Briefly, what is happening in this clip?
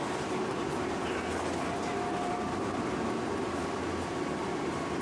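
Steady running noise heard inside a moving TTC transit vehicle.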